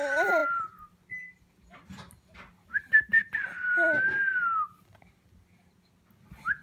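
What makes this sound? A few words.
whistling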